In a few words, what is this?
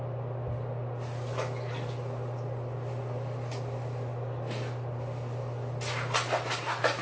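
toy packaging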